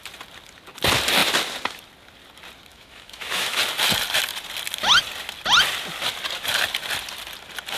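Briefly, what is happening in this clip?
Dry fallen leaves crunching and rustling under feet and hands as sticks are gathered from the forest floor.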